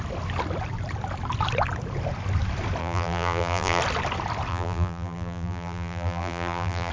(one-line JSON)
{"title": "Svartsöstaden, Luleå, Sweden - small waves", "date": "2009-08-23 11:49:00", "description": "small waves at the beach in Svartönstaden area i Luleå Sweden. captured with minidisc and a small condenser microphone attached to a stick in the sand. You can hear a boat passing by far away and how the tides rises.", "latitude": "65.56", "longitude": "22.19", "altitude": "18", "timezone": "Europe/Stockholm"}